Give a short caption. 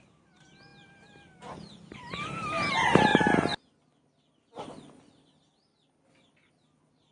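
Newborn puppies whining and squealing in high, arching cries. They come in two bouts.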